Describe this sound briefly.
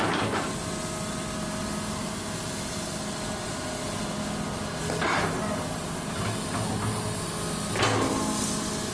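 Hitachi Zaxis 200-1 hydraulic excavator digging soil: its diesel engine runs steadily under load, broken by about six sharp knocks from the bucket and its linkage, one of them a quick double.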